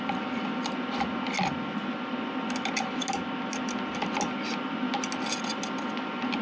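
Metal fork clinking and scraping against an engine thermostat in a plastic cup of hot water: scattered small clicks, one sharper knock about one and a half seconds in, over a steady background hum.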